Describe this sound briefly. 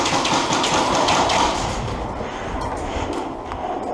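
Rattling and rustling of an airsoft player's gear and rifle as he moves, with scattered clicks and knocks.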